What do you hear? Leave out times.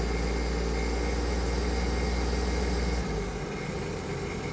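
2018 Sea-Doo RXP-X 300's supercharged Rotax 1630 ACE three-cylinder engine, started out of the water and run briefly after an oil change to circulate oil into the oil filter.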